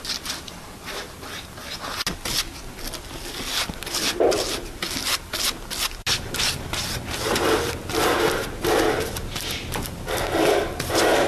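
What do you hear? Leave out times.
Rubbing and brushing on the leather bottom of a cowboy boot: a glue brush spreading glue and hands pressing a new leather shank cover down.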